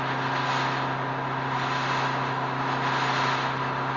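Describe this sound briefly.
Steady drone of machinery on an airport ramp: a low hum and a steady whine.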